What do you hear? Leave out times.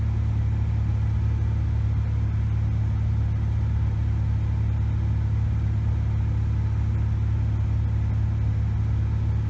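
Cessna 180 Skywagon's six-cylinder Continental O-470 engine and propeller droning steadily in cruise, heard from inside the cabin.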